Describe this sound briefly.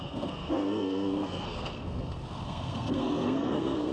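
Dirt bike engine revving in repeated spurts as the rider opens and closes the throttle over rough ground, its pitch climbing and falling.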